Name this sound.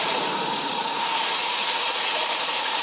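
floodwater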